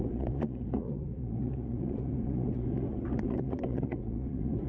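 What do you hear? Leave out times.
Steady low rumble of road and wind noise while riding a road bicycle in a race, with scattered short clicks.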